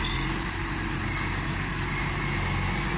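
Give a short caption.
Heavy diesel machinery running steadily while corn silage is loaded into a truck.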